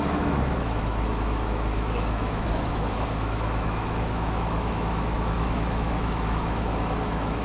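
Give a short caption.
Cummins ISLe8.9 diesel engine and ZF 6HP604C six-speed automatic gearbox of a double-decker bus, running under way and heard from inside the passenger cabin.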